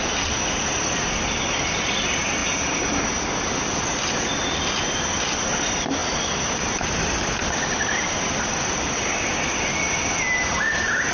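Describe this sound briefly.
Forest ambience: a steady, high-pitched insect drone, with scattered short bird calls and a couple of sharp clicks.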